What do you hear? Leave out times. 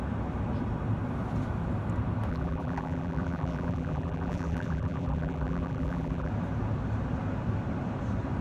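Steady cabin noise inside an Airbus A380 in flight: a low rumble of airflow and its Engine Alliance GP7200 engines.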